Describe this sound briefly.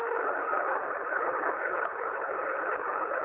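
Yaesu FT-450 transceiver receiving on the 27 MHz CB band in USB: a steady hiss of band static from its speaker, an empty channel with nobody answering the call. A few faint steady whistling tones come and go in the hiss.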